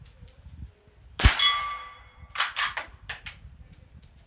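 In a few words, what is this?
rifle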